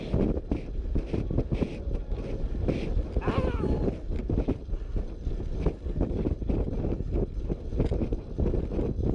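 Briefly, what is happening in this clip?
Wind rushing over a GoPro 4's microphone as a track bicycle is ridden fast around a velodrome, a loud, steady buffeting rumble mixed with tyre noise on the track surface.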